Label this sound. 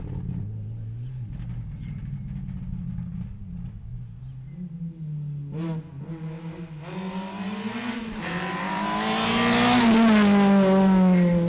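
rally car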